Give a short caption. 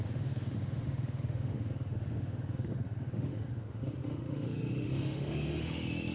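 Steady engine rumble and wind buffeting the microphone while riding a motorcycle through city traffic.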